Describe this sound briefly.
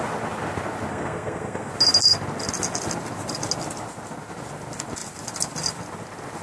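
Small bell on a cat's collar jingling in brief bursts as the cat moves.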